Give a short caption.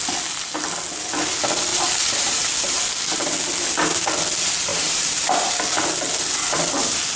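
Chopped onions sizzling as they fry in hot oil in a non-stick kadai, stirred with a wooden spatula that scrapes and knocks against the pan in irregular strokes.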